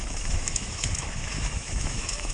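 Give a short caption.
Wind buffeting the camera microphone on a mountain bike descending at speed, over the rumble of knobby tyres on a dirt trail. Scattered rattles and knocks from the bike over bumps.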